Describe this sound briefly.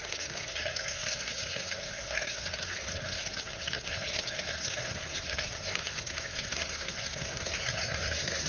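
Water from an outdoor tap pouring in a steady stream and splashing into the shallow water of an inflatable pool.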